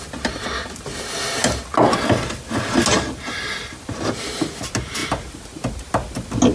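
Light metallic clicks and taps from needle-nose pliers pressing a small push-on metal cap back onto its fitting behind the dashboard, with a couple of sharper knocks about two and three seconds in.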